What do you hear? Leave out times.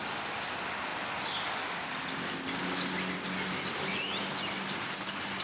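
Outdoor street ambience.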